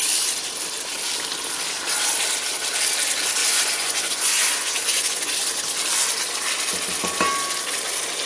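Chicken pieces sizzling and bubbling in sauce in a pot on the stove, a steady crackling hiss, with a brief metallic clink about six and a half seconds in.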